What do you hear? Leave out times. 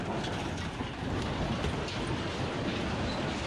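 Scrap metal clattering and scraping with many irregular knocks, as tangled aluminum and sheet steel are dragged out of a truck bed and thrown onto a scrap pile, over a steady low machine hum.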